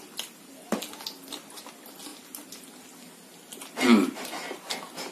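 Close-miked chewing by hand-fed eaters: scattered wet mouth clicks and smacks. A short voice sound, the loudest thing, comes about three and a half seconds in.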